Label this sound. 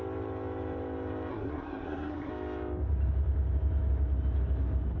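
train horn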